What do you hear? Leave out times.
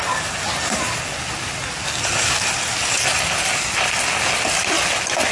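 Metal cooking utensils, a ladle and tongs, clinking and knocking against a metal pot of braising chicken: a dozen or so sharp clicks scattered through.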